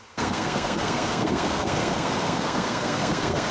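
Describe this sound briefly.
Wind rush and engine noise of a Triumph Tiger 800 motorcycle cruising at motorway speed, picked up by a helmet camera, with gusty buffeting on the microphone.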